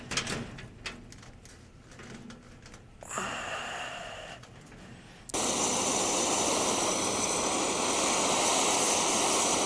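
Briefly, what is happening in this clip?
Small clicks and knocks from handling a brass fitting on copper pipe.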